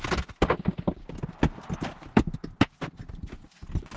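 Rapid, irregular wooden knocks and clatter as old subfloor boards are pried up with a steel flat bar and handled.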